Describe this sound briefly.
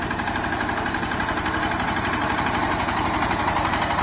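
Two-wheel power tiller's engine running steadily under load as it ploughs wet paddy mud, with a rapid, even pulse.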